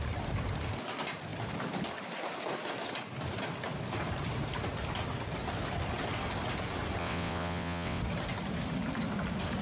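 Hailstorm: a steady hiss of heavy rain, scattered with many sharp ticks of hailstones and drops striking roofs and the wet ground.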